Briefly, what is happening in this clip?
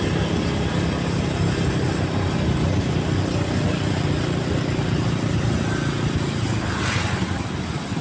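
Motorcycle riding through city traffic: its engine running under steady wind and road noise.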